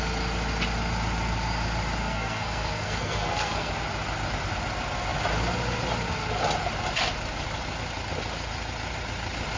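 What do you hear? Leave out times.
Heavy machine's diesel engine running steadily.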